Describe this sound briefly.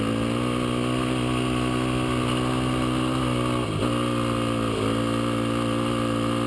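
Yamaha YFZ450 quad's single-cylinder four-stroke engine running hard through the sand, its pitch dropping and climbing back several times as the throttle is eased and opened again.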